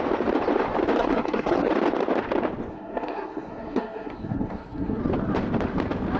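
Fireworks going off: a dense run of rapid crackling pops for the first two and a half seconds, then a lull broken by a few single sharp reports.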